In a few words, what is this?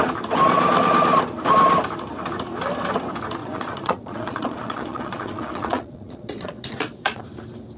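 sewing machine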